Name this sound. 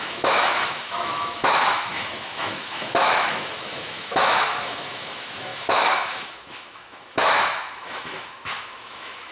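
spray gun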